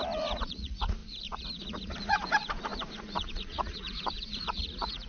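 Newly hatched chicks peeping, a rapid stream of high falling chirps, with a mother hen clucking low among them.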